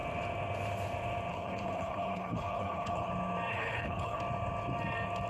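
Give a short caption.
An O gauge model train running on its track.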